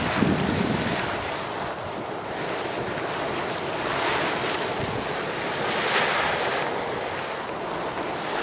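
Waterfall Geyser's boiling water splashing and surging in its steaming pool, swelling louder twice in the middle, with wind buffeting the microphone.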